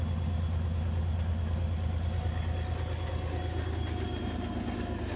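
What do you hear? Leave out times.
Soviet-built M62-type diesel locomotive's two-stroke engine drone hauling a train, growing louder as it approaches, with wheel clatter and a thin high whine at its loudest.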